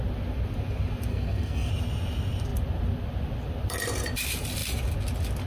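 A quick cluster of small clicks and clinks lasting about a second and a half, starting about three and a half seconds in, over a low steady room hum: plastic sewing clips being handled and snapped onto the edge of the fabric.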